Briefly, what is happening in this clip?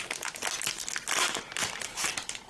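Foil Pokémon booster-pack wrapper crinkling as it is torn open and pulled apart by hand.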